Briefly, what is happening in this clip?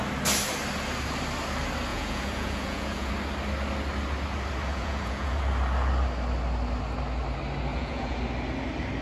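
Road traffic and heavy vehicle engines rumbling steadily.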